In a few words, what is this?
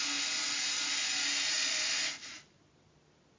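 toy motor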